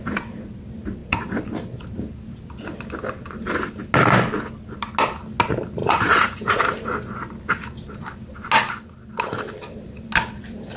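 Plastic clicks and cracks as the latches of a car door chime module's plastic case are pried open with a small pick tool, with one loud sharp crack a little under four and a half seconds in and several smaller snaps and clicks after.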